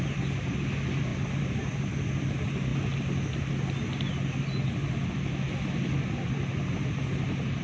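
Boat engine running steadily with a constant low hum, under a rush of wind and water noise.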